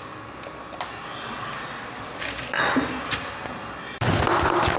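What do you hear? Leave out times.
Lemon juice dripping onto flour- and spice-coated fish pieces in a steel bowl: a few faint drips and ticks.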